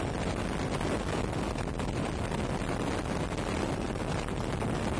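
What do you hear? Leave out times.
Steady, loud rushing noise inside a moving car's cabin: wind and road noise.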